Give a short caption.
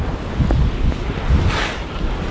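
Wind buffeting the microphone of a skier's body-mounted camera while skiing deep powder, mixed with the rush of skis through the snow.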